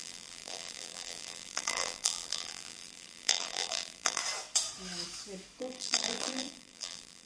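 A spatula stirring and scraping thick mutton-and-tomato masala around an aluminium kadai, with several sharp knocks of the spatula against the pan over a steady low sizzle of the frying masala. The tomatoes have fully cooked down and the masala is being roasted (bhuna).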